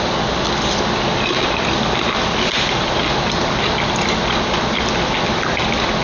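Two people chewing food faintly, with a few small clicks and ticks, two of them slightly louder, over quiet room tone.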